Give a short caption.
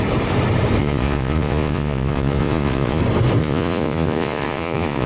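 Cessna 172N's four-cylinder Lycoming O-320 engine running steadily with the propeller turning, heard from inside the cabin, over the rumble of the wheels rolling on the runway.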